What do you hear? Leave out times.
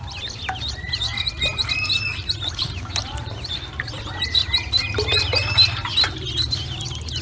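A group of ducklings peeping constantly in quick, high chirps while paddling and splashing in a basin of water.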